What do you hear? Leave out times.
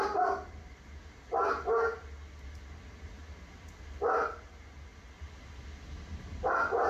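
A dog barking repeatedly in short bursts of one or two barks.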